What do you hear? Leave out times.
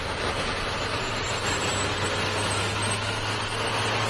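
A heavy vehicle's engine running steadily, its low hum swelling and easing several times.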